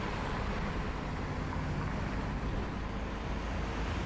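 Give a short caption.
Bus engine running and tyre and road noise, heard from inside the moving bus: a steady low hum under a constant rush.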